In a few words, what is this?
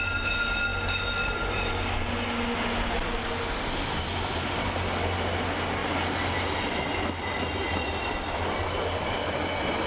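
passenger train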